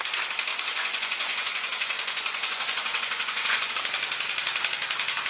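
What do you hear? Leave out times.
Mamod Brunel gas-fired vertical-boiler live-steam locomotive running on its track.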